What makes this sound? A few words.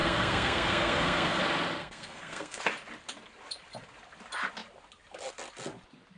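scuba gear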